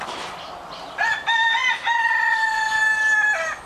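A rooster crowing once, starting about a second in: a few short notes that rise, then one long held note that drops away at the end, about two and a half seconds in all.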